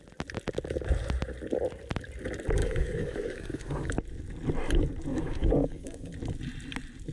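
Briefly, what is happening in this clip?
Muffled water noise heard underwater through a camera housing.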